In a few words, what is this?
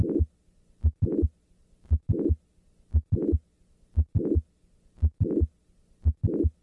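heartbeat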